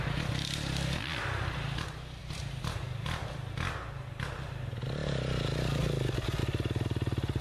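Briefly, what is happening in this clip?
Dirt bike engine running and revving, its pitch rising and falling, with some knocks along the way.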